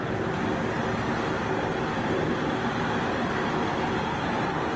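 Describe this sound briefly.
KiHa 110-series diesel railcar rolling slowly into a station, its diesel engine running and wheels rumbling over the rails.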